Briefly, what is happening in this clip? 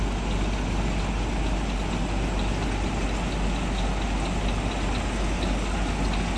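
Heavy truck diesel engine running steadily at low revs, with a deep constant rumble.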